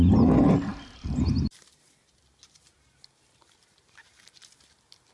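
Asiatic black bear calling with its mouth open: a loud, low call lasting about a second, then a shorter one, while small birds chirp high above. The sound cuts off abruptly about one and a half seconds in, leaving near silence.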